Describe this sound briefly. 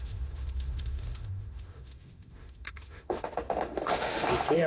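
Wrench turning and clicking on the cylinder base nuts of a KTM SX 85 two-stroke engine, with scattered light metal ticks and a few sharper knocks.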